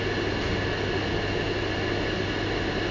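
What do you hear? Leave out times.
Steady machine hum in a robotic welding cell: an even low drone with faint steady high tones above it, no welding arc.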